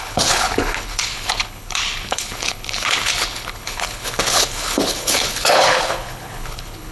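Footsteps and handling noise on a concrete floor: scattered clicks and knocks as a battery charger's mains plug is pushed into a power strip, with a louder rustle about five and a half seconds in.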